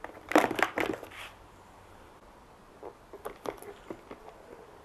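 Clear plastic food container being handled and fitted onto a boat deck: a cluster of plastic knocks and rustles about half a second in, then a few light clicks a few seconds later.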